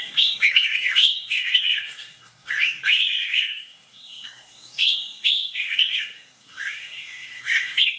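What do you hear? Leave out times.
Red-whiskered bulbuls singing.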